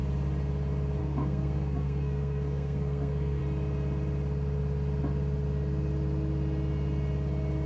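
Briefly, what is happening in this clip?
Cat 262D skid steer's diesel engine running steadily while working a log splitter, with a higher tone that comes and goes over the engine hum.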